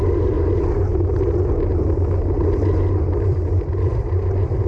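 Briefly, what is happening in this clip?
Wind rushing over a handlebar-mounted action camera's microphone on a road bike at speed, with tyre noise on the road, a steady loud rumble. A faint steady whine sits underneath.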